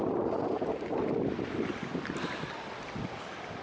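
Wind buffeting the camera microphone in uneven gusts, strongest in the first two seconds and easing off after that.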